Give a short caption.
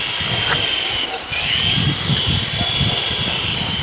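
Sky Rider 22 RC helicopter in flight: a high rotor whine that wavers in pitch as it flies.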